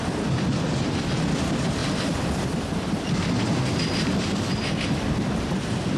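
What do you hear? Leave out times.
Freight train cars rolling past at steady speed, a continuous rumble with wheels clacking over rail joints.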